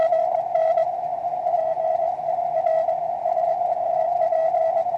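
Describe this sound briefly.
Morse code (CW) on the 20 m band from the speaker of a homebrew SW20 QRP transceiver: a single mid-pitched tone keyed on and off in dots and dashes over steady receiver band hiss.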